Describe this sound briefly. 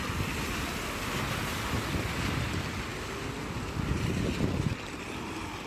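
Steady hiss of rain and car tyres on a wet street.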